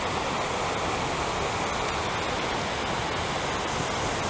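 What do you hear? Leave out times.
Steady roar of big breaking ocean surf and whitewater, a dense, even rushing noise.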